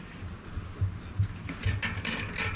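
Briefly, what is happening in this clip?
Light metallic clicks and rattles of small parts being handled at a bicycle rear hub: a quick-release skewer and its spring being worked through the axle.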